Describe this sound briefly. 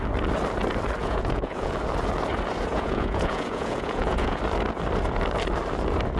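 Wind buffeting the microphone on the open deck of a moving ferry. It makes a steady rushing noise with a low rumble that swells and dips in gusts.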